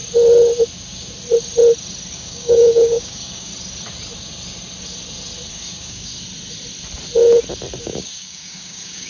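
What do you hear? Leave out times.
Grass insects chirring steadily in a thin, high band.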